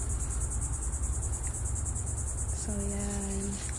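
Steady high-pitched insect chorus with a fast, even pulsing, over a low rumble. About three seconds in, a short steady low tone sounds for just under a second.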